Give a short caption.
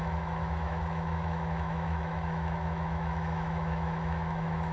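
Steady in-flight cabin noise of an Airbus A319, heard from a seat by the wing: a constant drone of the jet engines and rushing air, with a strong low hum.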